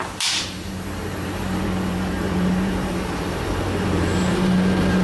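Gas blowtorch lighting with a sharp pop near the start, then burning steadily: a rushing flame noise with a low hum that slowly grows louder.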